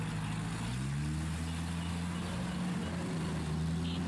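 Engine of a small tracked rice carrier running as it crawls through mud, its pitch rising about half a second in and then holding steady. Near the end a faint high squeak repeats about every half second.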